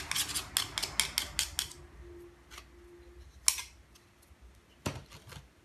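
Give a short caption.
A hand tool scraping and picking packed muck out of the plastic floor head of a Henry vacuum cleaner.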